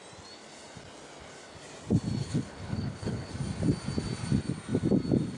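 Electric brushless motor and propeller of an RC model gyrocopter in flight, a thin steady high whine that steps up slightly in pitch about half a second in. From about two seconds in, gusts of wind buffet the microphone in loud irregular rumbles.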